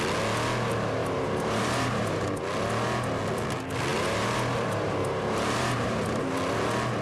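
Car engine revving hard, its pitch rising and falling over and over about every second and a half.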